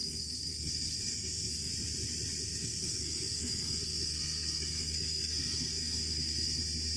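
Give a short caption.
Indian Railways express passenger coaches rolling past at speed: a steady rumble and rush of wheels on the rails.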